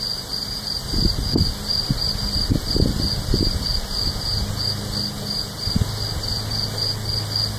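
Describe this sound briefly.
Crickets chirping steadily in an even, rapid train of high chirps.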